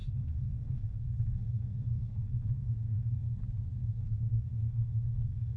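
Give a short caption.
Steady low rumble of a car driving at speed on a paved road, heard from inside the cabin.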